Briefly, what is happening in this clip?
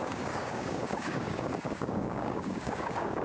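Skis sliding and scraping over packed, groomed snow in a steady run, with wind rushing over the microphone.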